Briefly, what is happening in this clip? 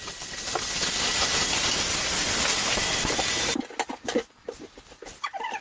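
Heat gun blowing with a steady high hiss.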